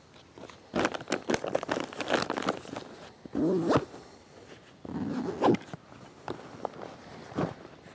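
Backpack zipper being pulled open, in several short strokes with fabric rustling as the pack is handled.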